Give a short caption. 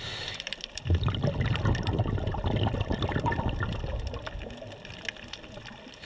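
Scuba diver breathing through a regulator, heard underwater.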